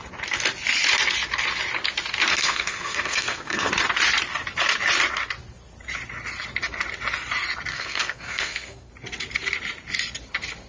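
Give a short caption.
Paper rustling and crinkling as sheets are handled.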